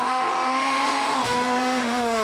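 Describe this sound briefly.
Hillclimb race cars, among them an orange Simca 1000 Rallye and a Peugeot 106, driven hard up a twisting road one after another. The engines rev up and drop back over and over with the gear changes and corners.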